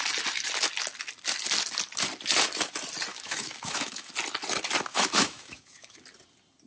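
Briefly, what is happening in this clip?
Clear plastic bag crinkling and crackling as a power adapter and its cable are unwrapped by hand.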